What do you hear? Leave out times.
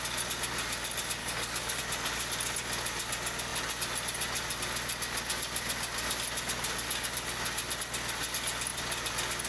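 Tractor engine running steadily under load while driving a New Holland 317 small square baler through its PTO shaft, the baler working as it picks up and bales hay.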